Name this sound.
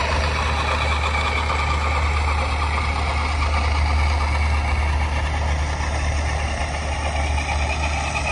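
vehicle noise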